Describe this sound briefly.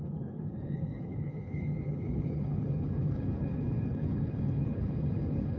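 Airbus A319 jet engines spooling up to takeoff thrust, heard from inside the cabin.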